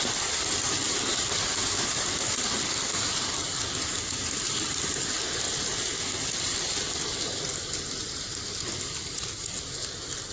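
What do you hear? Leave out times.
Model N700-series Shinkansen train running on a model railway layout.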